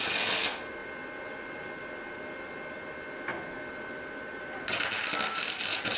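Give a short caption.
Electric arc welding.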